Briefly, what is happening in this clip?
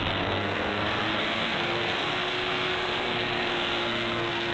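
Onboard sound of a radio-controlled model Wilga aircraft in flight: loud rushing wind and the hum of its motor and propeller.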